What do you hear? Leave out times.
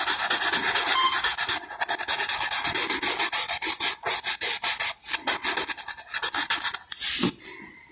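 Graphite pencil shading on paper: rapid back-and-forth strokes making a dry scratching hiss.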